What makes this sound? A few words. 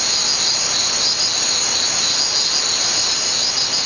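chirping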